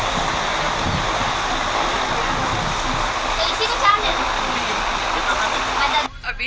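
Steady, noisy ambience of a busy market street, with traffic noise and indistinct voices. A woman starts speaking close up about six seconds in.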